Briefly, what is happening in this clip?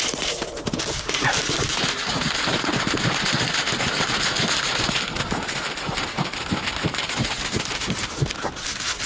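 Footsteps of a person walking on snow and pavement, a steady run of crunching steps, with the walker's breathing and clothing rustle close to a body-worn microphone.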